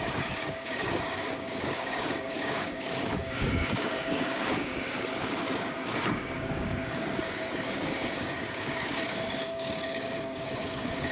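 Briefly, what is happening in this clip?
Wood lathe running with a steady motor hum while a hand-held turning tool cuts the spinning wooden blank, a continuous rough scraping that wavers as the tool moves along the piece.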